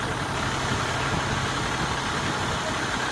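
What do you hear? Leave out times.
Fire truck engine idling steadily, a constant low hum under a wash of even noise.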